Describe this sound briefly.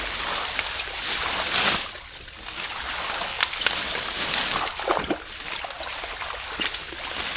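Shallow water and mud splashing and sloshing in repeated swells as a drained pond bottom is cleared by hand.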